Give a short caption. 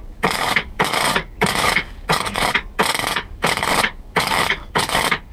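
MIG welder laying a run of short tack welds along a steel car-body panel seam, the outer A-post of a Triumph Vitesse.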